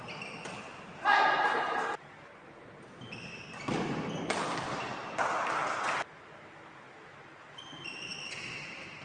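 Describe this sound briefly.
Doubles badminton rally on a wooden indoor court: shoes squeaking and racquets striking the shuttlecock, with loud shouts.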